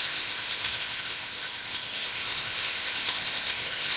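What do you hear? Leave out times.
Chicken pieces frying in oil in a pan, with a steady sizzle. A few sharp clicks and knocks sound as the pieces are handled.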